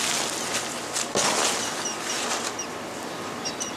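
Paper towels rustling softly as a slab of cured pork belly is lifted and moved on them, with a single sharp knock about one and a half seconds in.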